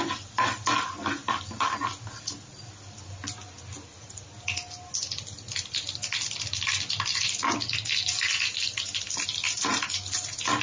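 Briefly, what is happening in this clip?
A spoon scraping and tapping in a nonstick pan while cumin and urad dal fry gently in ghee.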